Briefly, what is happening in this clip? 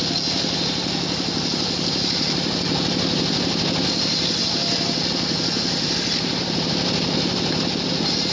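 Band sawmill running steadily while its blade rips a small mahogany log lengthwise in repeated passes.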